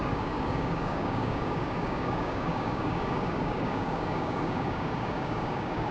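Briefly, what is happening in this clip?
Inside a slowly moving vehicle: steady engine and road noise.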